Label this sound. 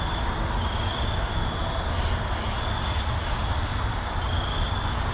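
cricket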